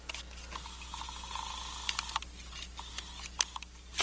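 A few faint clicks and taps of plastic DVD and Blu-ray cases being handled, over a low steady hum.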